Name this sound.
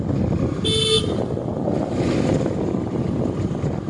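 vehicle horn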